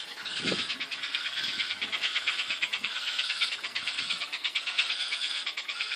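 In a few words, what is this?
cockatoo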